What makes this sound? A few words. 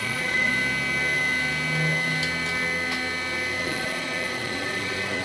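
milling machine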